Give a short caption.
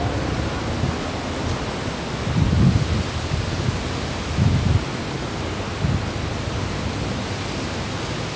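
Steady hissing rush of noise, with a few low thuds and two brief sharp clicks.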